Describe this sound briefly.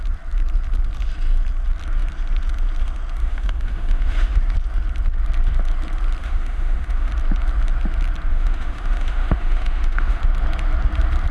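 Wind rumbling on a pole-mounted GoPro Hero 3's microphone during a snowboard descent, over the hiss and scrape of the snowboard's edges on snow, which swells and fades with the turns. A few sharp clicks stand out.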